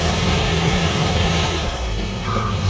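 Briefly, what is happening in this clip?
Heavy diesel engine of a Western Star twin-steer drilling-rig truck running steadily at a fast idle.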